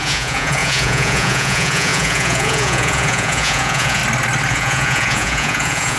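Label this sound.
boat engine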